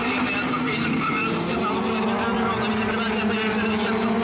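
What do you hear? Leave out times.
Several bilcross race cars' engines running hard in a pack on a dirt track, their pitch rising and falling as they rev and change gear.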